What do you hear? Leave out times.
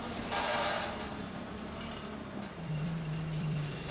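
Bus diesel engine running down as the bus slows to a stop.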